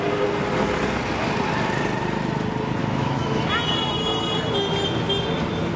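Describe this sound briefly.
Street traffic with vehicle horns tooting several times, and people talking.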